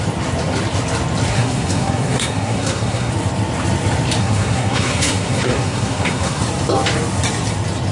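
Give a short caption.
Metal spatula stirring and tossing rice vermicelli in a large stainless steel pan, with scattered clinks and scrapes of metal on metal over a steady sizzle of frying.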